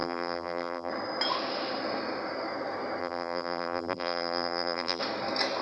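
Steady machinery din on a drilling rig floor with a constant high whine, and a few sharp metal clinks from pipe and hand tools being handled at the rotary table.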